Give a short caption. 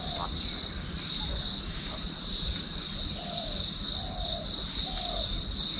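Field insects, crickets or similar, chirring steadily in a high, pulsing trill, with a few short low calls scattered through it and a low rumble underneath.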